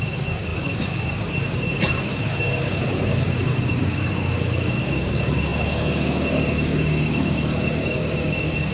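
A steady high-pitched whine at two pitches, one an octave above the other, over a low rumble, with a single sharp click about two seconds in.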